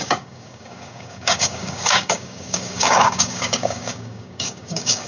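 Handling noise from a plastic mask being lifted out and held against the face: a few scattered rustles and light clicks, about half a dozen, separated by quiet stretches.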